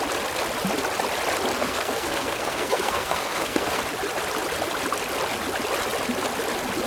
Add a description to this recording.
small runoff creek and the Bankhead ghost town